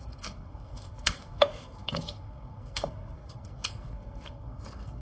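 Small serrated knife cutting through raw broccoli stems to free florets, about six short, sharp cracks spread unevenly over a few seconds.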